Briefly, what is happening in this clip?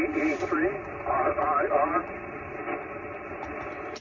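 Amateur radio transceiver receiving single-sideband voice on the 20-metre band: steady, narrow, band-limited static with a faint, weak voice coming through, a distant station answering a CQ call.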